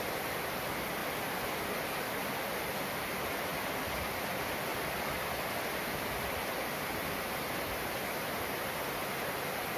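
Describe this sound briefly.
Heavy rain falling steadily on a corrugated metal roof, a dense, even hiss that never lets up.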